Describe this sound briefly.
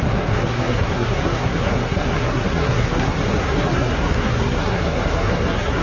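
Truck-mounted well-drilling rig's engine running steadily with a constant low hum.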